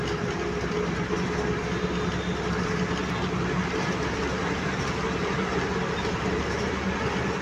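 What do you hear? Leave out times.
Steady engine drone and road noise heard inside a moving vehicle's cabin.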